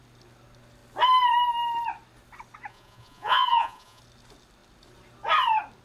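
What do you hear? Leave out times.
A dog's high-pitched calls.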